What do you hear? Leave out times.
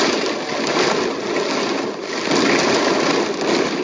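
Storm wind and driving rain, a loud dense rush that surges and eases in gusts.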